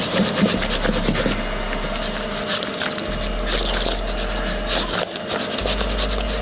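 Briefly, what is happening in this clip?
Glazed chicken drumsticks being tossed in a wok: repeated scraping and clattering of the meat and pan, over a steady low hum.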